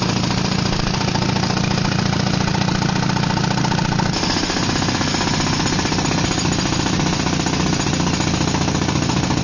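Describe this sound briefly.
Pneumatic jackhammer (concrete breaker), run on air from a tractor-driven compressor, hammering continuously into a concrete slab.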